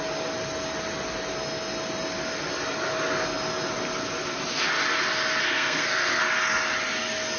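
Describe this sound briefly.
Eureka Mighty Mite canister vacuum running, a steady high whine over rushing air, as its floor nozzle sucks across carpet, with a few louder rushes of air.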